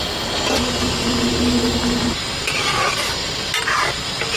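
A metal ladle stirring a curry gravy in a metal kadhai on the stove, with freshly added tomatoes. The gravy sizzles steadily, and the ladle clicks against the pan a few times. A low steady hum runs for about a second and a half near the start.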